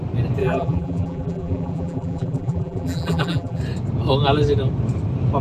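Steady low drone of a lorry's engine and tyres heard inside the cab while cruising on a highway, with a person's voice breaking in briefly a few times.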